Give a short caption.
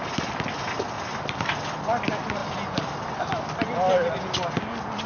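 A basketball bouncing and being played on an outdoor concrete court: irregular sharp thuds and knocks, with players' voices calling out now and then.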